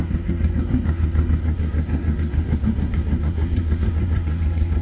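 Narrowboat engine running as the boat passes close by, a steady, even chug over a deep hum.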